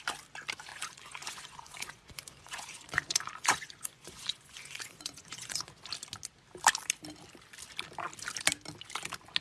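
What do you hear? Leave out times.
Hands kneading and squeezing wet slime packed with small beads: a steady run of irregular squelches, sticky clicks and little pops.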